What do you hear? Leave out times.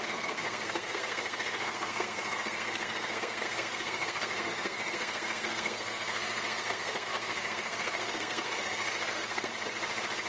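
Narrow-gauge diesel locomotive under way, heard from aboard: its engine runs steadily over the noise of the wheels on the track.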